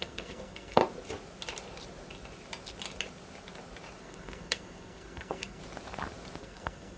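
Small clicks and taps of metal and plastic parts as a GCSS MPP replica flash clamp is put back together around a 3D-printed switch holder. The clicks come thick at first, then thin out to a few scattered ones.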